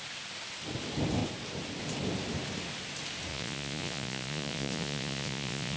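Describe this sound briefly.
Rain falling steadily.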